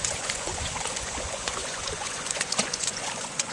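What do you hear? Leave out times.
Feet splashing and sloshing while wading through shallow creek water over rock, with many small irregular splashes over the steady trickle of the stream.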